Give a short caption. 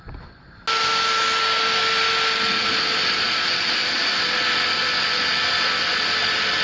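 An electric drill running a grinding stone against the D2 steel blade of a folding knife.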